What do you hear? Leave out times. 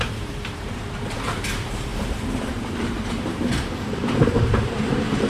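Steady low rumble of background noise with a few scattered clicks and knocks.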